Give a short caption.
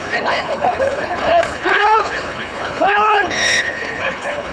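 Several voices shouting and calling out at once across an outdoor rugby pitch.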